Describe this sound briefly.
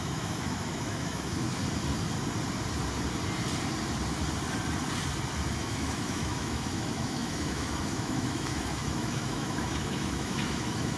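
Steady outdoor background noise: a low, fluctuating rumble under an even hiss, with no distinct events.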